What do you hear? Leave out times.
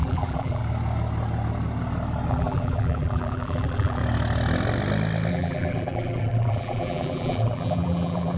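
2005 Dodge Ram 2500's 5.9-litre Cummins inline-six turbodiesel pulling away and driving off, its deep engine note stepping in pitch a few times.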